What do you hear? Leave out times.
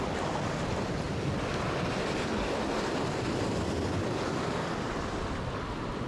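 Sea surf washing and breaking over shore rocks in a steady rush, with wind buffeting the microphone.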